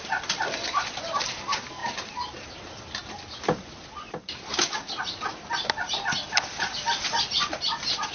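Goats feeding on cut greens and palm fronds, the leaves crackling and rustling with scattered sharp clicks. Behind them come runs of quick bird chirps.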